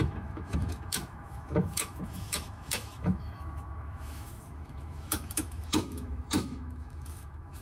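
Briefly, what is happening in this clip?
Hand ratchet clicking as bolts are run in on a car's front suspension bracket: sharp separate clicks in short irregular runs with pauses between.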